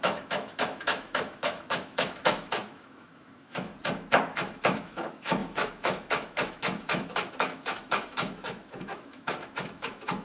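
Chef's knife slicing green pepper thinly on a plastic cutting board. The blade knocks on the board in a fast, even run of about four or five strokes a second, with a short pause about two and a half seconds in.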